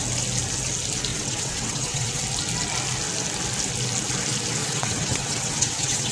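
Soft, steady sizzle of dry chicken masala cooking in oil in a kadhai over a low gas flame.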